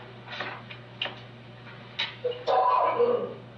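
Room noise from a courtroom feed: scattered light clicks and knocks over a steady low electrical hum, with a louder, longer sound about two and a half seconds in.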